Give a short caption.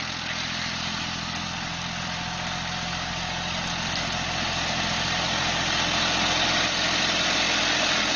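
Yanmar F16 compact diesel tractor running steadily with its PTO-driven 115 cm rotary mower cutting grass: a continuous engine note under a broad whir from the mower.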